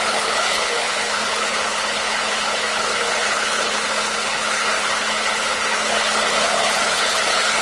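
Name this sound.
hair dryer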